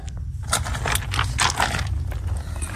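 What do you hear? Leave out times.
Footsteps on loose river rock: irregular sharp clacks and crunches of stones knocking together, over a steady low rumble.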